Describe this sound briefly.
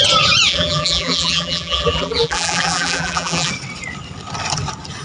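Birds chirping in the background.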